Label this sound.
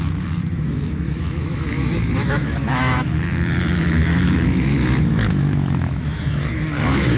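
dirt bike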